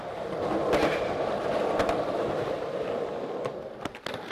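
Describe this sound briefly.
Skateboard wheels rolling on a concrete parking-garage floor, a steady rumble with a hum.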